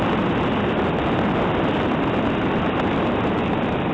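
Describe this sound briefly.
Loud, overloaded rush of propeller, motor and wind noise picked up by a camera riding on a flying radio-controlled model airplane.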